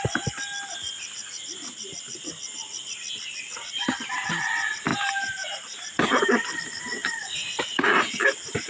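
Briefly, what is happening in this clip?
Machete chopping into a felled palm trunk.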